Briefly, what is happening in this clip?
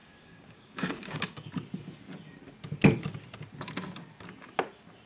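Screwdriver prying at the rubber seal in the steel lid of an ammo can, metal tip scraping and clicking against the lid's edge.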